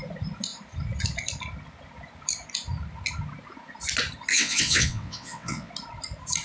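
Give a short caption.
Scattered light clicks and taps of small plastic paint pots and paintbrushes being set down on paper.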